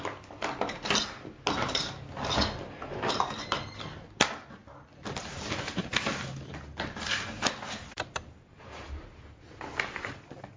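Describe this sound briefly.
Rustling and clicking of plastic packaging and paper being handled.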